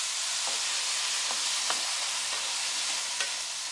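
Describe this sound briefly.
Food sizzling in a frying pan as a spatula stirs it, with a few light taps and scrapes of the spatula on the pan. This is freshly added grated tomato frying with the noodles.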